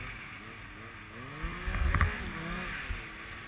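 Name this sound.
snowmobile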